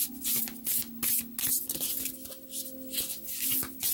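A deck of Nature Whispers oracle cards being shuffled by hand: a run of irregular soft card clicks and flicks over a faint steady hum.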